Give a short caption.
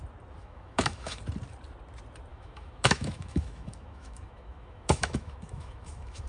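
An axe chopping into wood.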